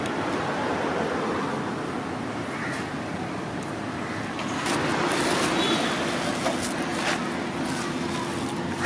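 Road traffic running steadily, with a steady low hum and a few light clicks and taps.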